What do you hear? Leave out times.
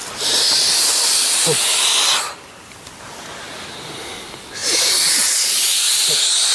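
Several people breathing out hard through a tightly closed mouth, making a long hiss of breath against resistance as part of a breathing exercise.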